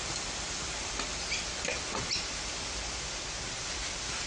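A few light knocks and clicks of a plastic outboard fuel tank being pressed and seated onto the motor by hand. Short high bird chirps come now and then over a low steady hum.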